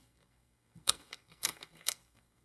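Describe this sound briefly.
Irregular small metallic clicks and clinks of an ASSA V10 lock being handled.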